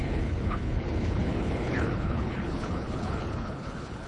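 Fighter jet in flight as heard from the cockpit in a film soundtrack: a loud, steady roar of engine and rushing air, easing slightly near the end.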